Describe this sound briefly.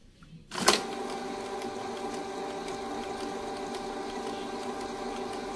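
Canon G3010 inkjet printer running its ink-refresh cycle, pulling ink into the empty supply tubes: a steady mechanical whir with a few steady tones.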